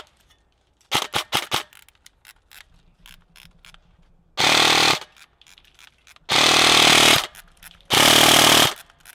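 Airsoft gun set up to fire about 40 rounds a second, shooting. About half a second in there is a quick run of four or five semi-auto shots. Then come three full-auto bursts of under a second each, in which the shots run together into one dense rattle, and a fourth burst starts at the very end.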